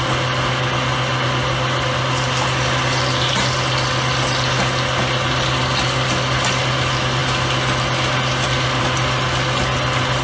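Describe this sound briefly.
A steady low hum with an even hiss over it, typical of a running kitchen appliance or pot on the stove.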